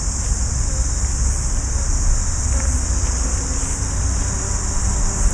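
Steady high-pitched insect chorus, with a low rumble of wind on the microphone.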